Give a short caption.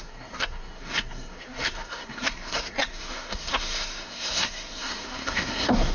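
Kitchen knife chopping an onion on a cutting board.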